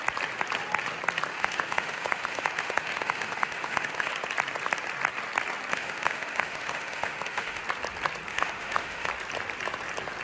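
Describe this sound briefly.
A theatre audience applauding steadily, with many hands clapping at once in a dense, unbroken patter.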